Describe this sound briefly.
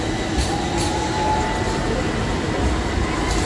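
Electric street tram rolling past close by on embedded rails: a steady low rumble of wheels on track with a faint whine.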